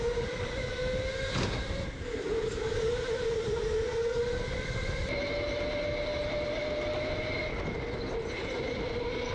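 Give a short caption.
Electric go-kart motor whining under the driver. Its pitch climbs as the kart accelerates and drops each time it lifts for a corner, over and over, with a low rumble underneath.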